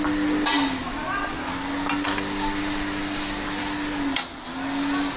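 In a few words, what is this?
motor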